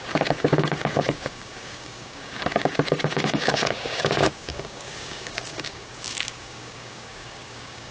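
Fingernails and fingertips tapping rapidly on a glossy paperback book cover, in two quick runs of clicks about a second and two seconds long.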